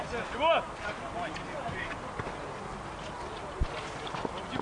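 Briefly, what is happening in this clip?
Footballers shouting and calling to each other on the pitch.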